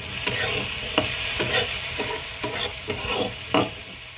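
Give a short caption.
Metal spatula scraping and knocking in a metal kadai as potatoes and fried vegetables are stirred, over a sizzle of frying in oil.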